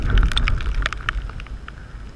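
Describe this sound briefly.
Wind-like rushing noise from spray on a camera whose lens is coated in liquid.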